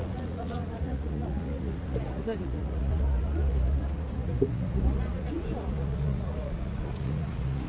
Soundscapes > Urban
Recordings from near a street market stall in a mostly Indian / Bangladeshi neighborhood of London. Quite noisy and chaotic. Unprocessed sound, captured with a Zoom H6